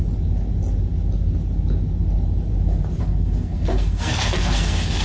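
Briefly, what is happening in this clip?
Mukbang eating sounds: food being chewed and picked up by hand from a plastic-covered table.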